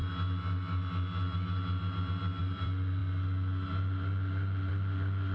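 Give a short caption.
The four electric motors and propellers of a DJI Phantom quadcopter droning at a steady pitch while it holds a near-hover, heard through the GoPro camera mounted on the drone itself.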